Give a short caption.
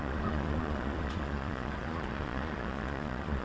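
Steady city street traffic noise from passing road vehicles, with a few faint clicks.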